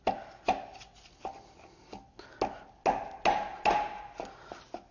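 Hand tools clinking and tapping on metal engine parts while the diesel V8's high-pressure fuel pump is worked loose: about a dozen irregular sharp knocks, some with a short metallic ring. The three loudest come close together a little past the middle.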